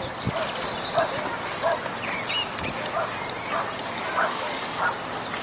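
Small birds chirping in short high notes, over the soft rustle and crunch of horses eating hay.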